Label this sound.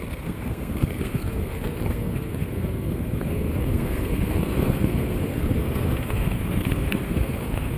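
wind noise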